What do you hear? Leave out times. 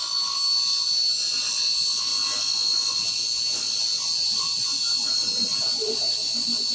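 1970s Craftsman 113.226680 direct-drive table saw ripping a poplar board, a steady high-pitched whine of the blade and motor over the hiss of the cut. The hardwood loads the under-powered saw, which is having a little trouble keeping up with the feed.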